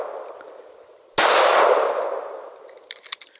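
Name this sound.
pistol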